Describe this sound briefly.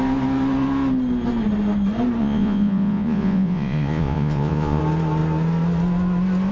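Citroën C2 R2 Max rally car's engine heard from inside the cabin at full stage pace. The engine note climbs and falls over and over, with sudden jumps in pitch at each gear change.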